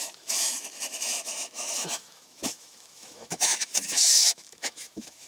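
Plastic wrapping and cardboard packaging rustling and crinkling in bursts as parts are lifted out of a box, with a few sharp clicks and knocks.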